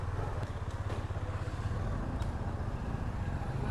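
Husqvarna 250cc motorcycle's single-cylinder KTM engine and exhaust running steadily under way, heard from the saddle.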